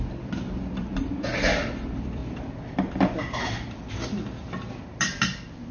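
Metal chopsticks and a ladle clinking and scraping against a stainless steel pot and bowls during a meal, in a handful of separate clinks over a steady low hum.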